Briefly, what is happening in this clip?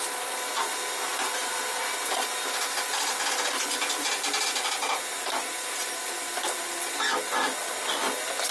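Scissors snipping through upholstery fabric: quiet, irregular clicks of the blades closing.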